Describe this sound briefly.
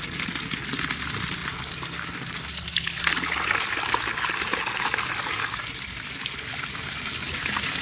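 A stream of running water pouring through a fine mesh strainer of soaked melon seeds and splashing into an overflowing bowl and onto concrete, as the seeds are rinsed.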